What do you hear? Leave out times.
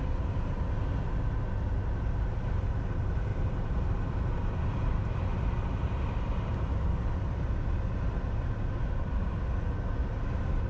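Volvo semi-truck driving at steady highway speed: a constant low engine drone and road rumble that does not change.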